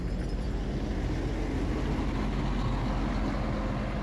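Double-decker coach's diesel engine running as the bus drives past, growing a little louder to a peak about three seconds in and easing off after, over road traffic.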